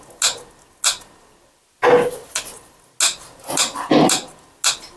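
Kitchen scissors snipping pitted dried red dates (jujubes) into small pieces: a string of about eight sharp snips, roughly one every half second.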